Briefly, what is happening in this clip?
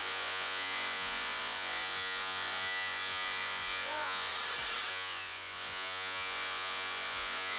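Handheld circular saw cutting a thin wall panel.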